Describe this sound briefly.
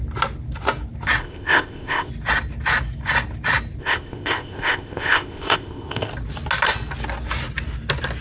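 Small metal hand tools scraping and clicking against a die-cast model truck and its plastic chassis as it is taken apart.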